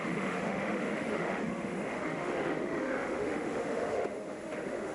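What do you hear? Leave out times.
Steady din of a busy airport terminal: crowd noise with a few faint clicks.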